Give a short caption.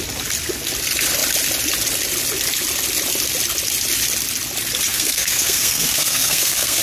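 Water steadily trickling and pouring, an even hiss of running water with no clear breaks.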